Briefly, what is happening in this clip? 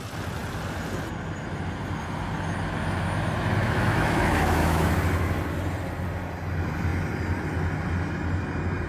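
Farm tractor diesel engines running in a string of short outdoor clips, the sound changing abruptly at each cut from one tractor to the next.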